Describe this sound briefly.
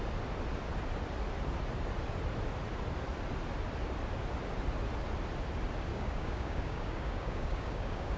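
Waterfall ambience: a loud, steady rush of falling water, strongest in the deep low end.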